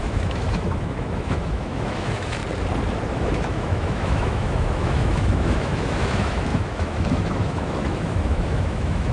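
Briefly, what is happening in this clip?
Ocean waves splashing in a continuous rush of surf.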